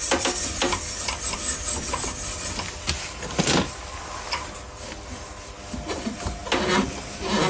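Pipework being cleaned up by hand: light rubbing and scraping against the pipe, with scattered small knocks and one sharper knock about three and a half seconds in.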